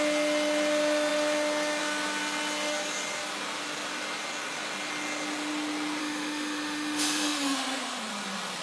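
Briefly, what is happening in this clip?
Biesse Rover B 4.40FT CNC router's spindle running with a steady high whine as the machine head works over the table.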